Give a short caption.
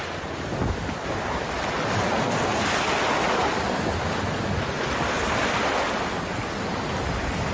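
Sea surf breaking on a sandy beach.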